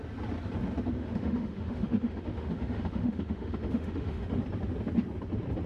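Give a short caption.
Metre-gauge Ferrovia Mesolcinese train running along the line, heard from inside its rear cab: a steady low rumble of wheels on rail with scattered sharp clicks and knocks.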